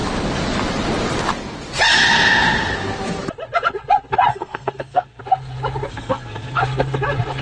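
A giant panda cub sneezing once: a sudden loud, squeaky sneeze about two seconds in, over the steady hiss of an old recording. After a cut, a scattered run of short clicks and brief high-pitched sounds.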